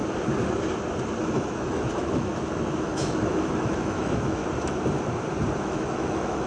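R62A subway train on the 7 line running steadily through a tunnel: a loud, continuous rumble of wheels on rail and running gear, with a steady hum underneath and a few faint ticks.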